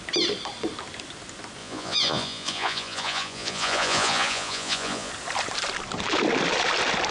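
Water splashing and sloshing, with the strongest splash about six and a half seconds in. Two short high falling chirps come about half a second and two seconds in.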